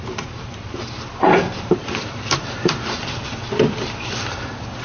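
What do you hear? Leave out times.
Scattered plastic clicks and knocks as a hose is worked off the engine's plastic air intake box.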